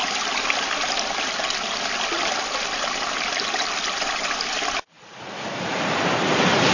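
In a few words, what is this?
water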